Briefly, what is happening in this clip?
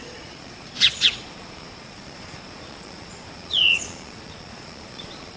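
Water rushing over a small rocky cascade, a steady loud noise.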